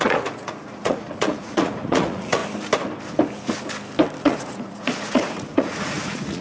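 Hand hammer driving nails into plywood roof decking: a string of sharp knocks, about two a second, some louder than others.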